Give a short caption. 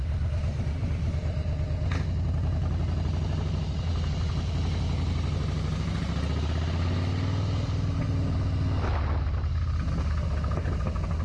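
Harley-Davidson Softail Deluxe's air-cooled V-twin running through Vance & Hines Straight Shots slip-on mufflers while riding.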